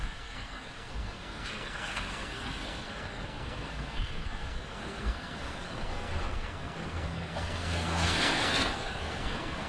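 Rainy city street ambience: steady noise of rain and traffic on a wet road, with a vehicle engine humming low in the second half and a loud hiss about eight seconds in.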